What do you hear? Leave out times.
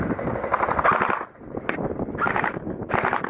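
Airsoft rifle firing on full auto.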